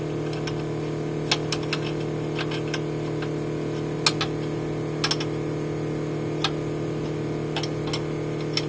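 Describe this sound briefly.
Scattered sharp metallic clicks and taps of a hand tool on the diesel injector line fittings, a dozen or so at irregular intervals, over a steady low hum.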